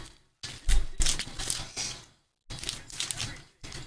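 Trading cards and their plastic sleeves and holders rustling and scraping as they are handled, in several short bursts with silent gaps.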